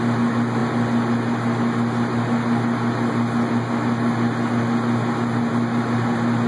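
Steady mechanical hum of a running machine, a low drone with an even hiss above it, unchanging in level.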